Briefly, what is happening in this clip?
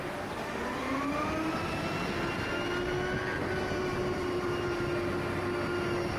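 Segway drive motors whining.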